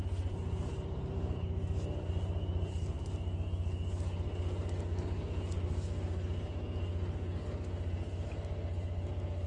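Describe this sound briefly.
Engine of a Ranger side-by-side utility vehicle idling steadily, with scattered short rustles and clicks over it.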